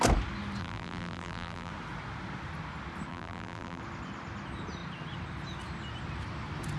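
Outdoor ambience: a steady background rush with a low hum, broken by a single sharp thump about a third of half a second in. A few faint bird chirps come in the second half.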